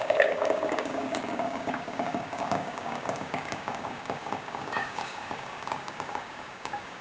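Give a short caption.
Thick chocolate sauce made of cream, condensed milk and dark chocolate pouring from a pan into a glass measuring jug, a wet glugging pour with small splatty ticks. It is loudest just after it starts and grows gradually quieter as the stream thins.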